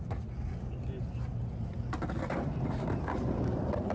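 Skateboard rolling on a concrete sidewalk: a steady low wheel rumble, with several sharp clacks of the board in the second half.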